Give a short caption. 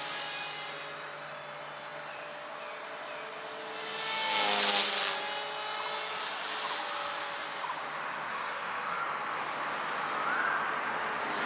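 Walkera V450D03 electric RC helicopter flying: the brushless motor and rotor make a steady high whine.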